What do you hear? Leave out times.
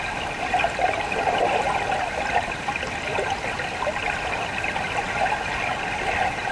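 Steady noise of flowing river water, heard underwater through a submerged camera's housing, with a few faint steady tones running through it.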